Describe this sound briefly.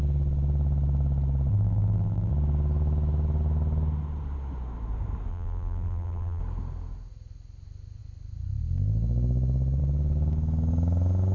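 Exhaust of a Subaru Crosstrek's flat-four engine through a Nameless Performance 5-inch muffler, heard while driving. The drone rises as the car accelerates, holds while cruising, and falls away when the throttle eases, several times over.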